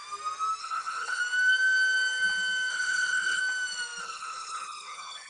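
iFlight XING2 2207 2755KV brushless motor spinning an HQprop Durable 5x4.3x3 three-blade propeller on a thrust stand, throttle ramped from part power to full and back down. The whine rises in pitch for about two and a half seconds, holds loudest at full throttle around 30,000 RPM, then falls in pitch and level near the end.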